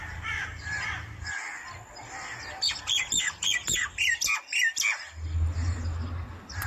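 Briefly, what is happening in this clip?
Birds chirping and calling in repeated bursts of quick calls, with a low rumble at times underneath.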